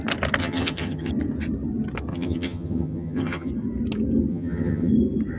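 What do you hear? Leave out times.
Footsteps crunching on loose track ballast stones, a run of irregular clicks and crunches over a low rumble.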